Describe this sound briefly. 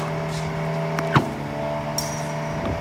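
Slinger Bag tennis ball machine's motor humming steadily.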